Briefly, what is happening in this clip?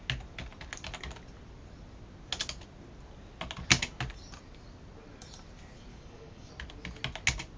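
Typing on a computer keyboard: short bursts of keystrokes with pauses between them, and a few keys struck louder than the rest.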